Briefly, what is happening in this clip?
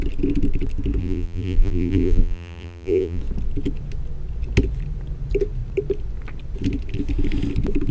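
Typing on a computer keyboard: runs of quick key clicks broken by short pauses, over a low steady hum.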